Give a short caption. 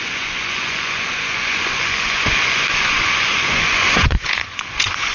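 Whitewater rapids rushing steadily around a kayak, with loud sudden splashes as the boat drops through waves and water breaks over it.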